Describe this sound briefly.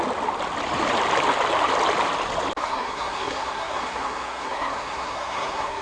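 Shallow stream rushing over a stony bed.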